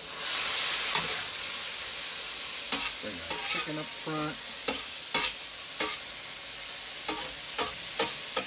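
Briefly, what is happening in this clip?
Metal spatulas clicking, tapping and scraping on a steel flat-top griddle as food is stirred and moved.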